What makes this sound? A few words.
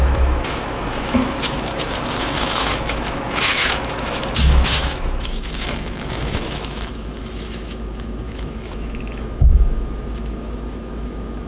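parchment paper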